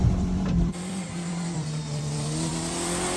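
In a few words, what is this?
pickup truck engine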